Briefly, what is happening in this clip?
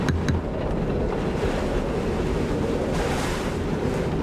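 Tropical cyclone wind blowing hard around a moored sailboat, heard from inside the cabin as a loud steady rush, with a few sharp clicks.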